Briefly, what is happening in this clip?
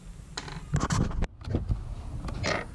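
Scattered clicks and knocks of hand work: Torx bits clicking in a plastic bit case.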